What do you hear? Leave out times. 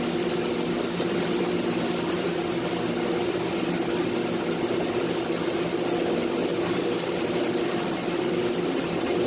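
Steady drone of factory machinery running.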